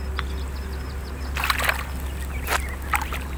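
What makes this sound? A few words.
water splash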